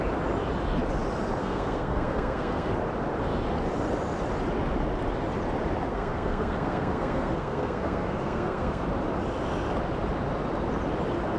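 Steady rush of river water running over a riffle close to the microphone.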